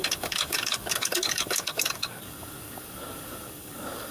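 Quick, irregular small clicks and taps of metal as a hand works at a union nut on the locomotive's small-bore pipework, stopping a little over one and a half seconds in.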